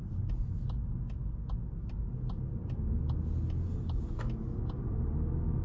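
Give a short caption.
Interior sound of a Volkswagen Golf 8's 1.5 TSI four-cylinder petrol engine and tyres while driving: a steady low hum and road rumble.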